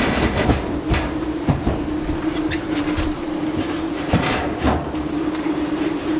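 Sheet-metal RV furnace being wrestled out of its wall opening: the metal housing scrapes and rattles, with several sharp knocks, over a steady hum.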